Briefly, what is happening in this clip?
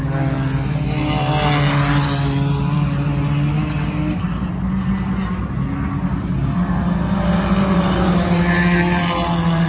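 Engines of several stock cars circling a short oval track, passing close by, their pitch rising and falling as they accelerate and ease off through the turns.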